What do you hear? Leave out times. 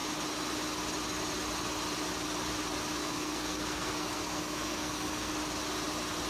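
Diesel engine of a Mack Granite garbage truck running steadily with a constant drone.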